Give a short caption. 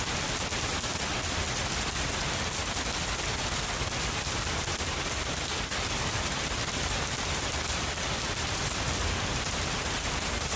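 Steady rain falling.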